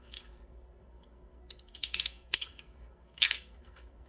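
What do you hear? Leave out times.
Crimping pliers clicking and snapping shut as they press small metal sleeves onto heavy monofilament leader line, with lighter handling clicks in between. The clicks come irregularly, about ten in all.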